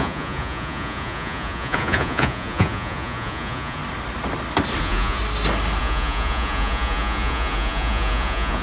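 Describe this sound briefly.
Garbage truck at work.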